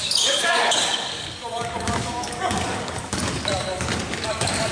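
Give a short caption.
A basketball dribbled on a hardwood gym floor, with players' voices calling out during play, in a large echoing gym.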